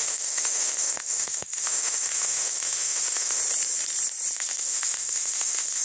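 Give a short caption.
A steady, high-pitched chorus of insects.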